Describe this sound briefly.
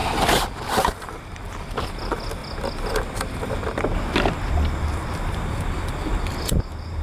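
Camping gear being handled.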